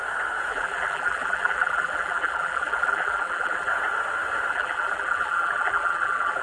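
Howes DCC sound decoder in a Bachmann Class 47 model playing the locomotive's diesel engine sound through the model's small speaker: a steady whirring run with a high whine that drops away about a second before the end.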